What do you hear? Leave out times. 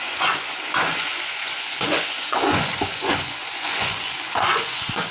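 Ground meat frying with a steady sizzle in a frying pan.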